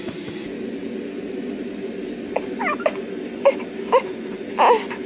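Newborn baby making a run of short, high little whimpers and squeaks, starting about two seconds in. These are sleep noises, which the mother takes for him dreaming. A steady low hum runs underneath.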